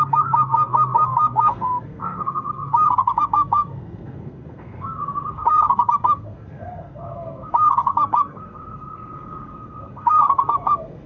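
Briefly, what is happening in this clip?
Zebra dove (perkutut) singing: five loud phrases of fast, rolling staccato coos.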